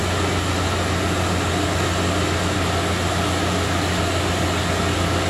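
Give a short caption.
A machine running with a steady low hum.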